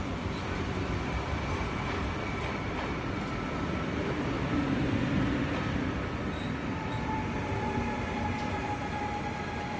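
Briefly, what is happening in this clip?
Double-deck SNCF TER electric multiple unit (Regio 2N) rolling in along the platform and passing close by, growing steadily louder.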